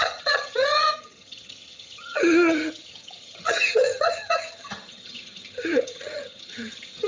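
Laughing in short giggling bursts, several times, over a kitchen tap running into the sink.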